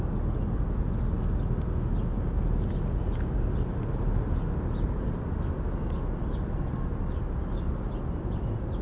Kopli, Tallinn, Estonia - Balti Jaam
Dry leaves rustle at the tramway stop near Balti Jaam.